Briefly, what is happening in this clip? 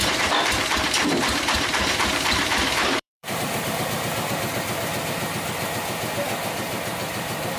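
Engine of a log band sawmill running steadily with a fast knocking rhythm.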